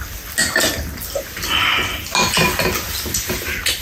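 A few faint, light clicks of chopsticks and a spoon against ceramic bowls and a pan at a meal.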